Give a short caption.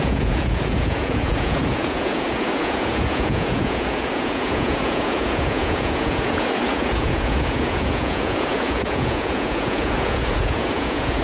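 Shallow river (the North Fork of the Virgin River) rushing steadily over stones, with wind buffeting the microphone in uneven low gusts.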